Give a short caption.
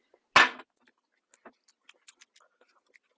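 Close-miked eating sounds: scattered small mouth clicks and smacks.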